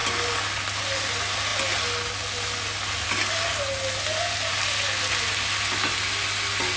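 Sliced potato, onion and pointed gourd sizzling in hot oil in a kadhai, with a steady frying hiss, while a steel spatula stirs and scrapes the pan now and then.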